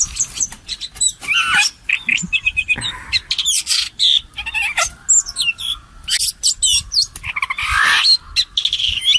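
Red-billed blue magpies calling: a dense, fast string of shrill chirps, whistles and harsh squawks.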